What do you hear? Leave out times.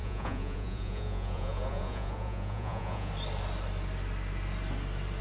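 Hitachi hydraulic excavator's diesel engine running steadily under working load, heard from the operator's cab, as the arm and bucket dig mud from a canal and dump it on the bank. A few short knocks of the bucket and arm come through over the engine.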